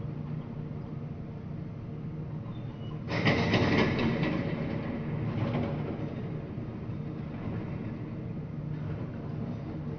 ein bagger beim planieren auf einer baustelle, an excavator levelling ground on a construction site